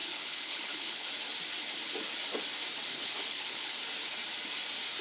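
Kitchen sink faucet running steadily, a hissing stream of water. It cuts out sharply for a moment near the end.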